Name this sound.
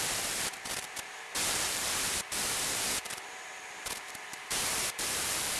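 airbrush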